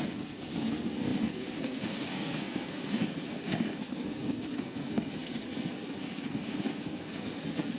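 Dog sled running over a packed-snow trail: a steady scraping rumble from the runners, with small scattered knocks.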